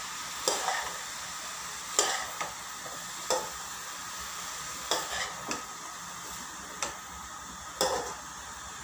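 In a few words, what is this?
spatula and pan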